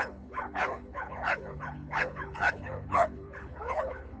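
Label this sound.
dogs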